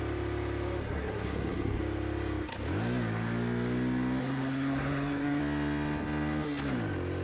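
Honda Super Cub C50's 49 cc four-stroke single-cylinder engine running under load. About two and a half seconds in it is shifted down into first gear: the note dips for a moment, then jumps to a higher pitch that holds and climbs slightly before falling away near the end.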